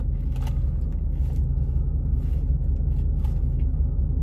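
Steady low engine-like hum, as of a vehicle idling, with a few faint clicks and rustles.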